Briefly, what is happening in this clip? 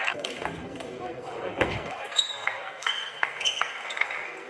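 Celluloid-type table tennis ball clicking sharply and irregularly off the bats and the table during a rally.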